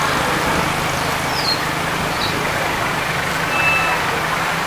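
Diesel locomotive approaching in the distance, its engine a steady low rumble under an even outdoor hiss. Two faint high chirps come in the first half, and a short high tone about four seconds in.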